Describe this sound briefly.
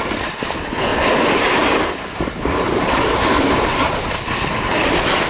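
Wind rushing over a snowboarder's headcam microphone, together with the scrape of the snowboard sliding and carving over snow, swelling and easing with the turns.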